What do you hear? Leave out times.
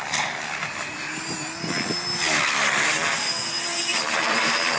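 Gaui X5 electric RC helicopter flying: the whine of its Scorpion motor and the noise of its spinning blades swell and fade, and the pitch sweeps up and down as it manoeuvres.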